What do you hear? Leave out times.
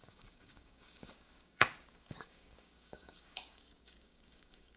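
Kitchen utensils and dishes being handled during baking prep: scattered clinks, taps and scrapes.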